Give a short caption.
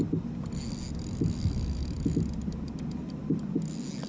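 Water slapping and knocking against a fishing kayak's hull, with a spinning reel being wound in three short spells of a fine ticking whirr while a hooked fish is played.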